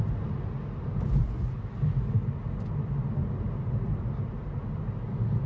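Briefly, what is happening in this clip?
Steady low rumble of a car's engine and tyres heard from inside the cabin while driving, with a few faint clicks and knocks.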